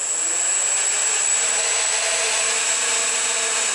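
Small battery-powered pet nail grinder's electric motor running with a plastic propeller on its shaft: a steady whir with a thin high whine, coming up to speed in the first moment.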